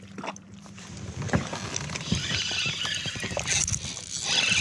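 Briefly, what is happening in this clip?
Water splashing around a fishing kayak, with knocks and clicks from gear being handled.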